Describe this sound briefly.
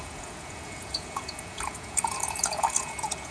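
Hydrochloric acid poured from a glass graduated cylinder into a glass beaker of potassium iodide solution.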